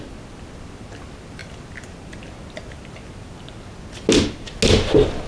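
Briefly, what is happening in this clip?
Golden retriever chewing on a toy.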